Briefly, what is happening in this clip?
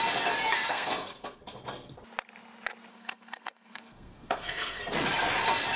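Kitchen knife chopping sweet potato on a wooden cutting board: a quick run of knocks.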